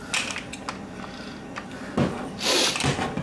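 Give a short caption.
Plastic refrigerator ice maker assembly being handled and turned over.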